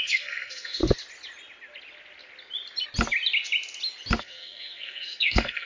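Small birds chirping and tweeting continuously, with four sharp knocks spread through as modelling-clay roof pieces are set onto a miniature house.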